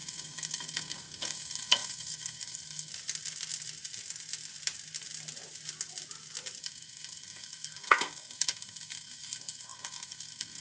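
Aloo tikkis sizzling and crackling steadily as they shallow-fry in desi ghee on an iron tawa. A metal spatula works the pan at the start, and a few sharp knocks stand out, the loudest about eight seconds in.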